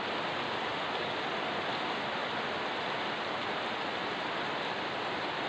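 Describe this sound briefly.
Heavy rain pouring down in a steady, dense hiss.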